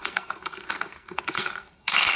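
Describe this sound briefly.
Quick irregular small clicks and ticks from an Allen key turning the bolt on a pole chainsaw's plastic bar cover.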